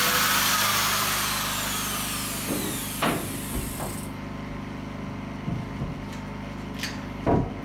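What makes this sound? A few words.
electric drill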